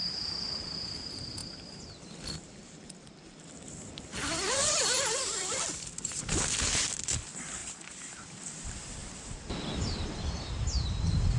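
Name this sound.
insect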